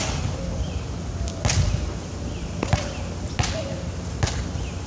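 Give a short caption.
A basketball being dribbled and shot on an outdoor court: irregular sharp bounces, sometimes in quick runs.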